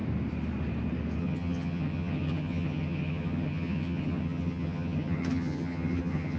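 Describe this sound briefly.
Steady low rumble of a Shinkansen bullet train's passenger cabin while running.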